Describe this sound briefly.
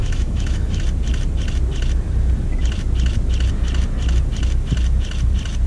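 Power boat's engine running with a steady low rumble.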